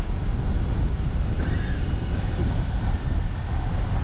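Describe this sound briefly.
Motorcycle engine running steadily as the bike rides along, heard from on board, under a heavy low rumble.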